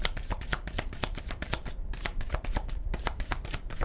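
A tarot deck being shuffled by hand: a quick, uneven run of short card snaps and riffles, several a second.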